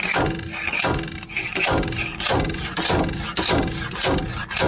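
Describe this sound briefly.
Homemade steel slide-hammer bearing puller being worked by hand.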